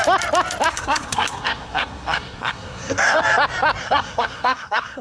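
Typewriter-style key clicks, a steady run of sharp taps, over two quick runs of short warbling pitched notes: one at the start and another near the end.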